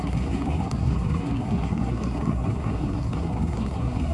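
Small boat's motor running steadily at low speed, a low, even hum with no change in pitch.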